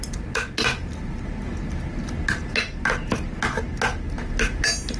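Metal spoon clinking and scraping against a stainless steel bowl while stirring wet food. A few clinks at the start, a pause of about a second and a half, then quicker clinks, about four a second, some ringing briefly.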